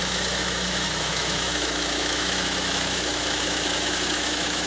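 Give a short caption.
Woodland Mills HM126 bandsaw sawmill's gasoline engine running steadily under load while the band blade saws lengthwise through a log.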